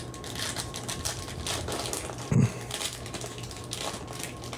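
A foil trading-card pack wrapper being torn open and crinkled by hand, a dense run of small crackles and rustles, with one brief low thud about halfway through.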